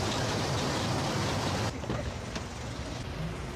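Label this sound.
car engine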